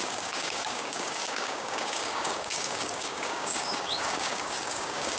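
Footsteps of several people walking on a dirt path, uneven short steps, with a brief high bird chirp about three and a half seconds in.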